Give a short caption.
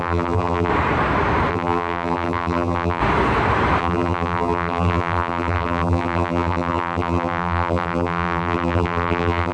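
Steady noise of road traffic.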